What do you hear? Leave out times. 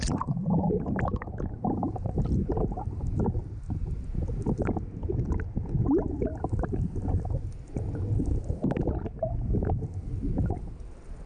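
Underwater rumble and crackling of water moving around a GoPro worn on a full-face snorkel mask while snorkeling, muffled by the camera housing.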